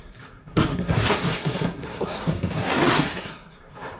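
Large cardboard box being lifted and tilted up on a table: a knock about a second in, then cardboard scraping and rustling for a couple of seconds before it settles.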